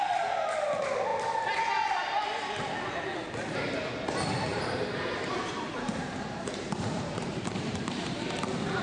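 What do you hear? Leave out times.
Basketball game in a gym: a ball bouncing on the hardwood floor amid repeated knocks and thuds, with voices of players and onlookers calling out, echoing in the hall.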